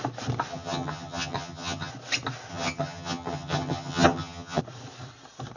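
Wooden hide breaker in use: its hinged toothed wooden bar is worked down again and again onto a folded dressed goat skin in the toothed slot, giving quick rubbing, scraping strokes and wooden knocks, about three a second, with one louder knock a little after four seconds. This is the softening (breaking) of the skin, the final stage of dressing a hide.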